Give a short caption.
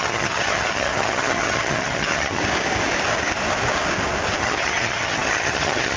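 Hopper wagons of a coal train rolling past, a steady rushing noise of wheels on rail with no clear beat.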